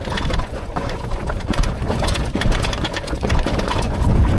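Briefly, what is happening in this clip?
Hitway BK10S folding fat-tyre e-bike riding down a rough, rocky descent: tyres crunching over stones and the bike clattering with many irregular knocks and rattles over a constant low rumble.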